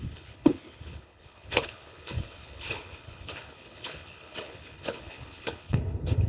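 Garden hoe scraping and chopping into dry soil, in faint scattered knocks and scrapes, with a longer scrape near the end.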